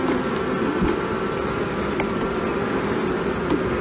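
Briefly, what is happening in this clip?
Honeybees buzzing steadily over an opened hive, a hum of many bees at once, with a few light clicks.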